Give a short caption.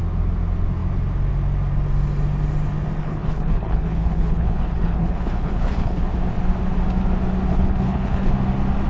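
Engine hum and road noise inside a moving vehicle, steady, with the engine note shifting in pitch a few times.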